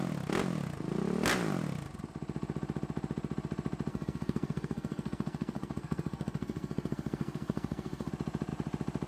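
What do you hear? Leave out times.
Freshly rebuilt Suzuki RM-Z450 four-stroke single-cylinder engine running through an FMF PowerCore 4 muffler. It idles steadily.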